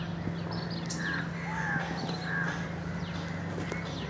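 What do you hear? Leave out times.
Birds calling outdoors.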